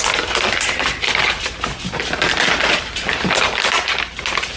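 Stiff plastic treat bag crinkling and its zip seal clicking as it is pressed shut, mixed with dogs crunching on pumpkin teething-ring chews: an irregular run of sharp clicks and crackles.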